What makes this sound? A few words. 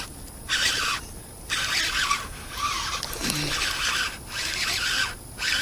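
fishing reel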